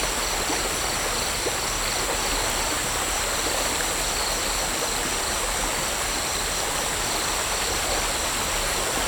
田份橋, 埔里鎮桃米里, Taiwan - the Bridge
Bridge, Sound of water, Insects sounds